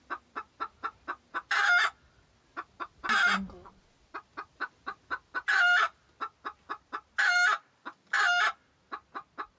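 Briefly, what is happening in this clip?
Hen cackling: runs of short clucks, each ending in a louder drawn-out squawk, repeated about a dozen times.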